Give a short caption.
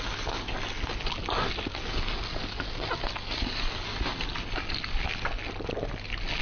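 Close-up eating sounds: wet chewing and lip-smacking on sticky braised pork knuckle, with many small clicks as gloved hands pull the meat apart.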